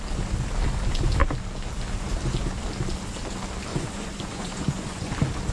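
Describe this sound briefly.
Freezing rain falling steadily, with many scattered drips and small ticks.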